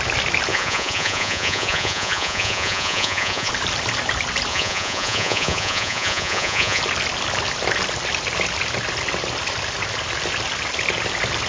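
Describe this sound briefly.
Potato chunks frying in plenty of hot oil in a pan.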